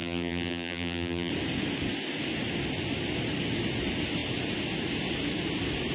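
Steady rushing of muddy floodwater pouring over a river weir and churning below it, with wind buffeting the phone's microphone.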